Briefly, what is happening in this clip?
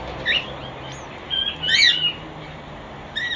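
Small birds giving short, scattered chirps, about six in all.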